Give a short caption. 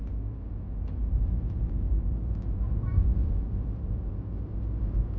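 Steady low road-and-engine rumble of a car being driven along a paved road, with a few faint small ticks.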